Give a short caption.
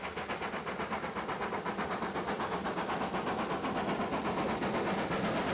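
GWR Manor class 4-6-0 steam locomotive No. 7812 'Erlestoke Manor' working a train, its steady exhaust beats growing louder as it approaches.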